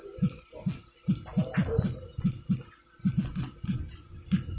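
Fingertip taps on a smartphone's touchscreen keyboard while typing a short phrase: a quick, uneven run of about fifteen soft taps, each a dull knock with a light click, pausing briefly about three seconds in.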